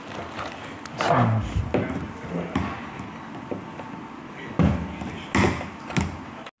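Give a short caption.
Telescopic vacuum-cleaner tube and plastic floor nozzle being handled and fitted together: a scattered series of knocks and clicks.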